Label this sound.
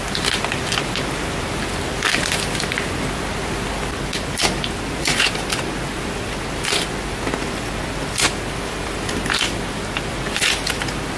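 piping bag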